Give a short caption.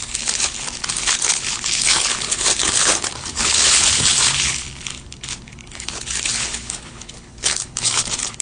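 Foil wrappers of Bowman baseball card packs being torn open and crinkled by hand.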